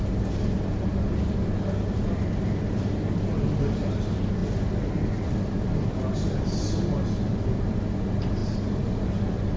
Glasgow International Airport (GLA), Paisley, Renfrewshire, Verenigd Koninkrijk - 11-11-11 memorial day
2 minutes silence at Glasgow airport to remember the end of the first world war